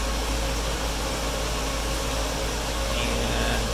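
Steady background hum and hiss with a low rumble, like a running fan or air conditioner, and a faint click near the end.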